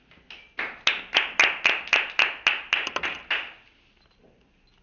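Brief applause from a small group of people clapping by hand, about four claps a second for roughly three seconds, then stopping.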